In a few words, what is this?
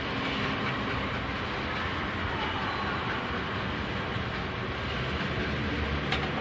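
noise intro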